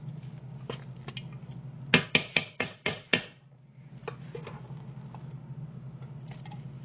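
A metal utensil clinking and scraping against a metal serving dish while mixing rice, lentils and fried onions, with a quick run of about six sharp clinks midway, over a steady low hum.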